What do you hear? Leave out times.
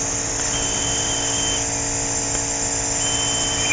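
A shop fan runs with a low rumble.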